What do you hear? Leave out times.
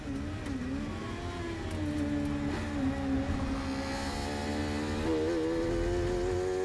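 Honda CBR1000RR inline-four motorcycle engine in a Spire GT3 race car, driven hard on track.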